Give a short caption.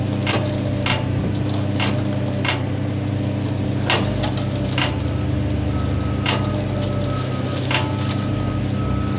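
CAT 336D excavator running steadily with its Pamter hydraulic vibro-ripper attachment working, the tooth wedged in a crack in marble.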